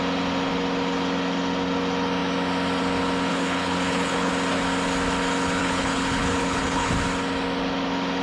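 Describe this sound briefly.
TimberKing 2520 portable band sawmill running with a steady engine hum.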